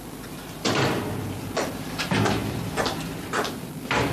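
About six irregular knocks and bangs, each echoing off hard tiled walls.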